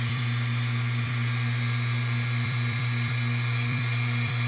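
Small rotary tool running steadily with a dental burr, a constant hum with a thin high whine, as the burr is held against the side of 1.8 mm brass tubing to start a hole.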